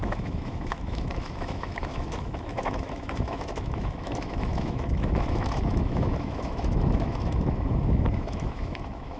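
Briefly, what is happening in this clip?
Mountain bike descending a rough dirt trail: tyres rumbling over the ground and wind buffeting the camera's microphone, with frequent small clicks and knocks from bumps.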